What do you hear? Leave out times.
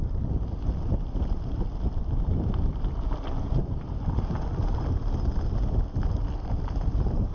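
Wind buffeting the microphone over the steady crunch and rattle of a loaded bicycle rolling along a gravel road, its tyres and frame jolting on the loose surface.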